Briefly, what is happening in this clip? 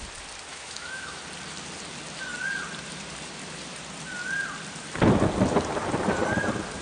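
Steady rain, with two loud claps of thunder.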